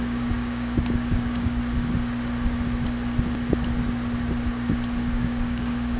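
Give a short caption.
Steady low-pitched hum over a constant low rumble, unchanging throughout, with faint scattered ticks.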